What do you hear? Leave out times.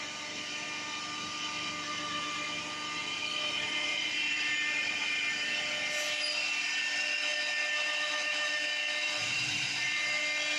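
Double-axis CNC wood copy-turning lathe running: its router spindles whine steadily at high speed while cutting the rotating wooden workpieces.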